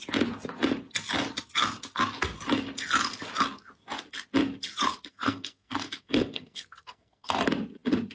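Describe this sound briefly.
Close-up crunching and chewing of hard ice in the mouth.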